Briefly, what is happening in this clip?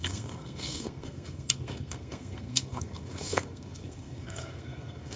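Close-miked chewing and biting of a raw leafy green sprig and its stem, with many sharp crunches and wet mouth clicks.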